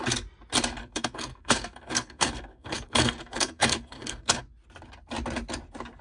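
Sharp plastic clicks and clatter from a Mack Hauler toy playset and a die-cast Lightning McQueen as they are handled and set in place. The clicks come in an irregular run, two or three a second, with a brief pause about five seconds in.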